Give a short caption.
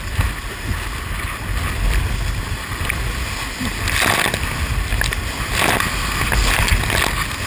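A kayak running whitewater rapids: rushing water with a low rumble of wind and water on the microphone. Sharp splashes of waves breaking over the boat and against the camera.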